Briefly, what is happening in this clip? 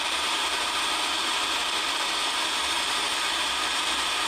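Sentinel steam locomotive hissing steam steadily and loudly.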